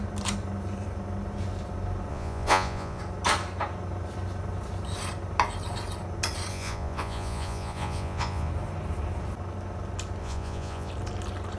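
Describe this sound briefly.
Spoon clinking, tapping and scraping against a glass mixing bowl while flour batter is mixed. The taps are scattered.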